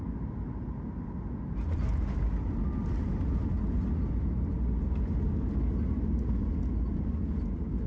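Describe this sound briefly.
Cabin noise of a Boeing 737 MAX 8 on its landing: a steady engine and airflow sound with a constant hum.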